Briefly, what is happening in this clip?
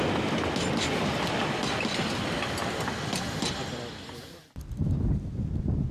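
ČSD T47 narrow-gauge diesel locomotive passing with its train.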